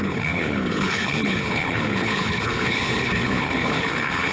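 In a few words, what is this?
ATV engine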